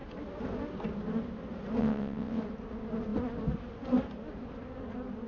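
Honey bees from an opened hive buzzing in a steady hum, with a couple of louder swells about one and a half and four seconds in.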